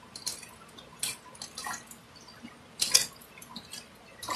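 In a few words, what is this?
hand mixing food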